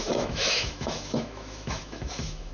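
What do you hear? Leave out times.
Hand kneading and squeezing crumbly, buttery galette dough (flour, butter, sugar and egg) in a ceramic bowl: irregular soft squishing and pressing sounds.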